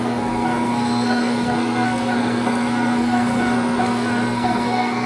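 Large engine lathe running steadily with an elevator motor rotor spinning in its chuck, a constant machine hum with a steady whine and no change in pitch.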